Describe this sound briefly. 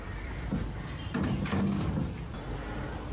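Knocks and clatter of stainless-steel containers and lids handled on a steel stall counter.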